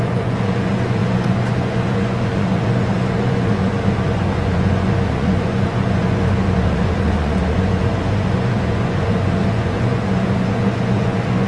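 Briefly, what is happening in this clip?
A steady low machine hum with a hiss over it, unchanging throughout.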